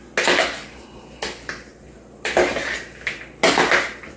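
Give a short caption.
Kitchen utensils and dishes knocking and clattering: about ten short, irregularly spaced knocks and clinks, as sauced chicken wings are handled between bowl and tray.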